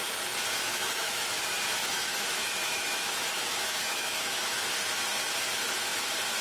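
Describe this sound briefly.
Spray gun on an air hose spraying catalyzed conversion varnish: a loud, steady rush of air and spray.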